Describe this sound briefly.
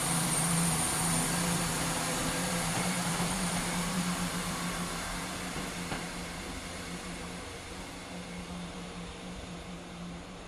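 Class 170 Turbostar diesel multiple unit pulling away.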